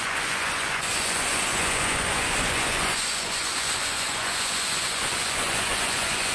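Small electric angle grinder with a cutting disc running at full speed and cutting blue PVC pipe fittings: a steady, loud hiss with a high motor whine.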